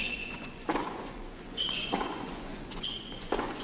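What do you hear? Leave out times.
Tennis rally on an indoor court.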